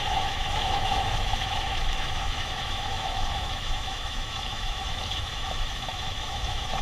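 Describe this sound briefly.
Bicycle ride along a city road: rolling and wind noise on the microphone with traffic around, and scattered clicks and rattles from the bike.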